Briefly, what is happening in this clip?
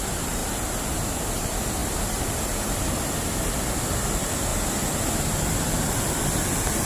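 Water rushing steadily over a small weir and down a shallow rocky stream, growing slightly louder.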